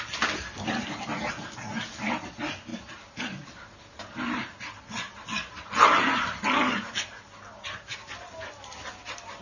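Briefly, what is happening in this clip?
Two dogs, a husky and a smaller dog, playing rough: short play vocalisations and scuffling.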